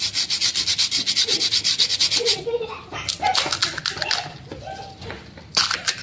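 Crisp fried pani puri (golgappa) shells scraped against each other in the hands, a rapid dry scratching of about ten strokes a second, then cracked open with several sharp crunches about three seconds in and again near the end. The crackle shows how crisp and hollow the fried shells are.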